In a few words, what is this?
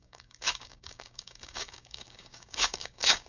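card pack wrapper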